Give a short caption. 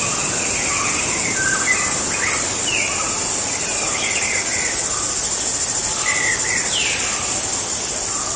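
Jungle night ambience.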